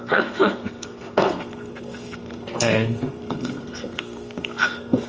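Eating utensils knocking and scraping against a metal tray of kimchi stew: a few separate clinks and knocks, spaced unevenly, over a faint steady hum.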